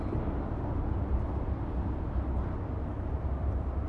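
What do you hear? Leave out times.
Steady outdoor city background noise with a constant low rumble.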